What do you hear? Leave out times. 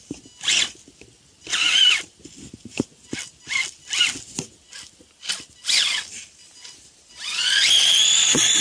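Kyosho Blizzard radio-controlled snowcat driving through snow.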